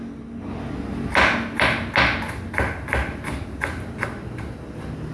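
A run of light, sharp taps or clicks, about two or three a second, starting about a second in.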